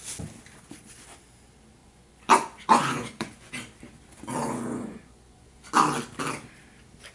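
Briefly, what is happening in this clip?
Yorkshire terrier puppy barking at trash bags it is frightened of.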